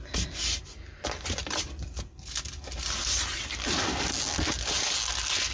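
A diamond painting canvas with its plastic cover film crinkling and rustling as it is handled and turned over. A few light taps and clicks at first, then a denser, louder crinkle from about three seconds in.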